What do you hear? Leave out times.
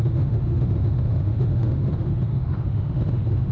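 Steady low rumble of wind buffeting the outdoor nest-cam microphone, with a faint hiss above it.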